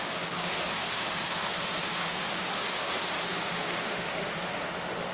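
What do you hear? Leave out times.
Wind and water rushing past a moving motorboat in choppy water, with the boat's engine droning steadily underneath.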